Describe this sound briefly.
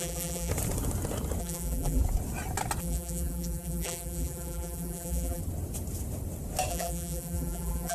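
Metal canteen cup and camp gear being handled.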